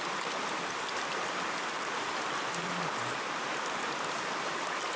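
Steady rush of river water, with light splashing and swishing as a metal plate is scrubbed with a bunch of horsetail in the shallows.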